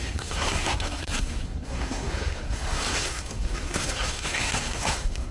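Footsteps crunching and scuffing on a hiking trail in irregular bursts of crackle.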